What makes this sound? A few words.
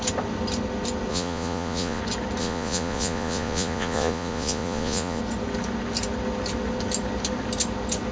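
heater core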